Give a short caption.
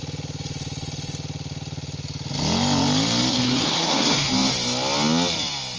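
Enduro dirt bike engine revving hard in repeated bursts, each rev rising and falling, as the bike is worked up a steep, loose slope.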